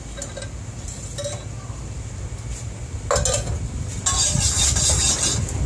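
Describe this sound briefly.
Metal cooking utensils clinking against pots and dishes during street-stall cooking, over a low steady rumble.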